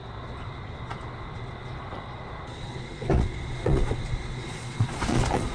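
A car's passenger door clunks twice, about half a second apart, as someone gets into the car. Rustling follows as they settle into the seat.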